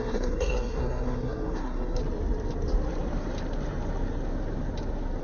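HB ZP1005 Defender radio-controlled crawler truck driving through a shallow rocky river: a steady rushing, splashing noise with a few sharp knocks.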